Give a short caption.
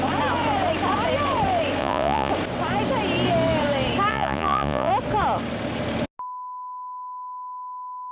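Motorcycle riding noise, a low engine and wind rumble.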